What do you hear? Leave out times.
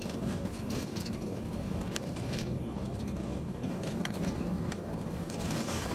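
Moving vehicle's engine and road noise, a steady low rumble whose engine note shifts now and then.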